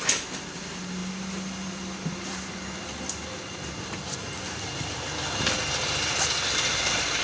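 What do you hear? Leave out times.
PAZ-320405-04 Vector Next bus running.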